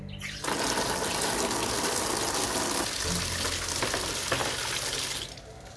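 Water pouring from a tap into a plastic basin already holding water, splashing steadily. The flow starts about half a second in and stops shortly before the end.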